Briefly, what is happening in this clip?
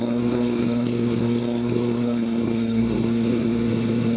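Homemade R/C tricopter's electric motors and propellers, heard from its onboard camera: a short beep.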